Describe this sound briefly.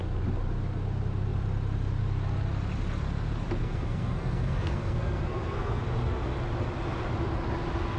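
Street traffic heard from a moving bicycle: car engines and tyres under a steady low rumble.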